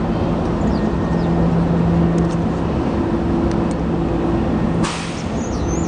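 WMATA Metro train standing at the platform with its doors shut, giving off a steady electrical hum. About five seconds in comes a short, sharp hiss of air, typical of the train's air brakes releasing before it pulls away.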